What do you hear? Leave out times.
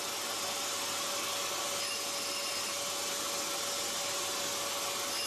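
Shop vac and tool-grinder motor running steadily while a diamond dresses the aluminium oxide grinding wheel.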